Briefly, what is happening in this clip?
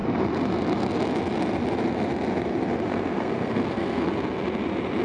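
The twin RB199 turbofans of an RAF Tornado GR4 running at steady power on the runway.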